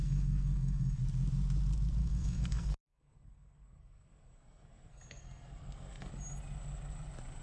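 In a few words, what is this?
car engine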